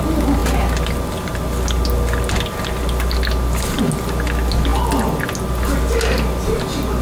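Wet squishing and scattered small clicks of a hanger swirl tool being drawn through thick soap batter in a loaf mold, over a steady low hum.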